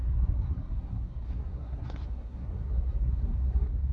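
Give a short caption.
Wind buffeting an outside-mounted camera's microphone over the low rumble of a 2003 Subaru Forester driving down a snow-covered dirt road, with scattered knocks from the rough surface.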